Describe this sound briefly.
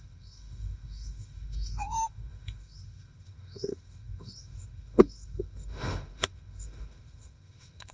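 Forest ambience.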